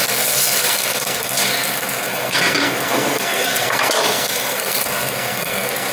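Bread frying in a skillet, sizzling steadily, with two short clatters of metal kitchen utensils about three seconds and four seconds in.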